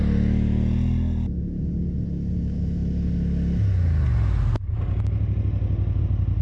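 Polaris Sportsman 1000 XP Touring ATV's twin-cylinder engine revving while spinning donuts in sand, its pitch rising and falling. From about four and a half seconds in it settles into an idle with an even, rapid pulse.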